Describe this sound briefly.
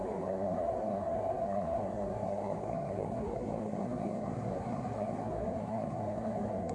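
2019 Alpine A110's 1.8-litre turbocharged four-cylinder with the optional sport exhaust, heard from inside the cabin, accelerating hard from a launch-control start. The engine note climbs and drops back at each of five dual-clutch upshifts, which come further apart as the gears rise.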